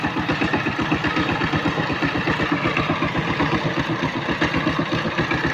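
Walk-behind power tiller's single-cylinder diesel engine running steadily under load with an even, rapid beat as it churns through wet paddy mud.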